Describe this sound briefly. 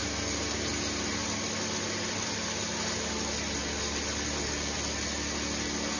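Chiron DZ 18 W vertical CNC machining centre cutting under flood coolant: a steady hiss of coolant spray over the machine's running hum.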